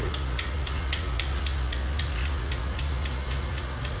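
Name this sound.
flour sieve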